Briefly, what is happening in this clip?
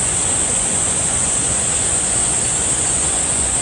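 Steady high-pitched chorus of insects.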